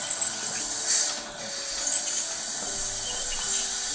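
Ultrasonic dental scaler running against teeth to remove stain, its water spray and the dental suction tube making a steady high hiss, with a faint thin whine under it.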